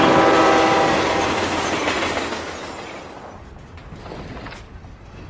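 Train horn sounding as a train runs past over a viaduct, with the rushing rumble of the train. Horn and rumble fade away over about four seconds, leaving a low rumble.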